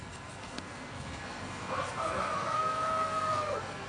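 A rooster crowing once: one long held call about halfway in that drops in pitch at the end.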